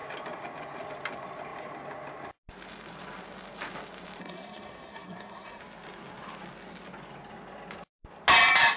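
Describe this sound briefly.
A drill press runs with a steady hum, boring through stacked steel plates.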